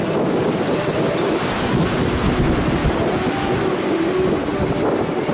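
Sea waves washing on a sandy beach, mixed with wind buffeting the microphone: a steady loud rush with no breaks.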